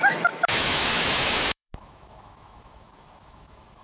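A burst of static white noise about a second long, the transition effect between clips, starting and stopping abruptly. Just before it come a few short voice calls, and after it only faint background hiss.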